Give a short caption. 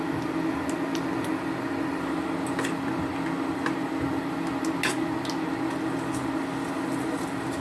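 Metal spoon stirring thin batter in a stainless steel bowl.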